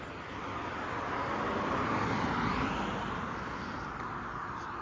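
A car driving past on the road: tyre and engine noise swells to its loudest about halfway through, then fades away.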